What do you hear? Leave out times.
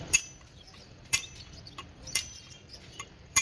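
Steel bar driven down again and again onto a tapered roller bearing to seat it on a ZF gearbox main shaft.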